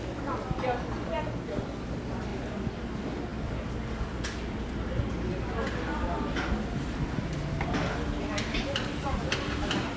a small alley, Traffic Sound, Traditional Market, Zoom H4n + Rode NT4
New Taipei City, Taiwan